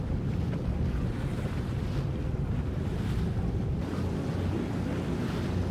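Wellcraft walkaround boat's engine running steadily as the boat passes through the inlet, a constant low hum under wind buffeting the microphone. Water washes from the hull and wake in recurring brief swishes.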